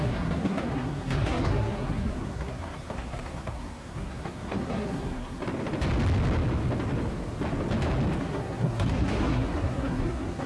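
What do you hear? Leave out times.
Aerial fireworks shells bursting in quick succession.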